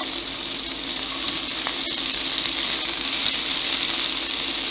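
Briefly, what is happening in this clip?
Kebabs, red onion and tomato slices sizzling and crackling in hot oil in a frying pan, a steady dense crackle as the tomato slices go into the pan.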